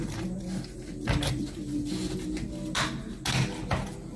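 Irregular clicks and knocks from a rotary hammer's housing and parts being handled, the sharpest about three and a half seconds in.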